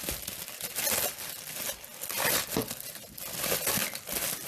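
Plastic bubble wrap crinkling and rustling as hands pull it open and unwrap a knife from it, in several short bursts.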